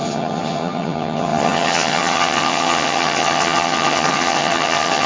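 Emco PC50 CNC lathe spindle starting about a second in, spinning the brass rod in the chuck up to speed, then running steadily with a constant whine.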